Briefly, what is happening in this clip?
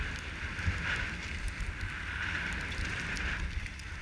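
Wind rumbling on an action camera's microphone during a ski run, with skis hissing and scraping over groomed, packed snow.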